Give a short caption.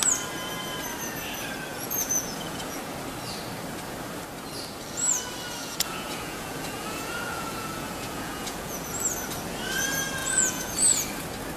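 Water trickling steadily over the rock of a birdbath, with short high-pitched bird chirps several times and long whistled tones that slowly rise and fall.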